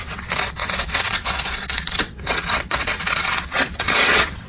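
Vinyl sheeting of an inflatable pool's sunshade canopy crinkling and rustling as it is handled, with many irregular short crackles.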